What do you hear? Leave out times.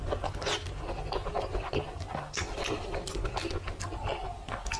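A man chewing mouthfuls of rice and curry close to the microphone, with frequent wet smacks and clicks of the mouth.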